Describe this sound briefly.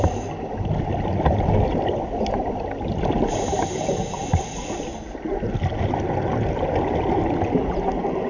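Scuba breathing heard underwater.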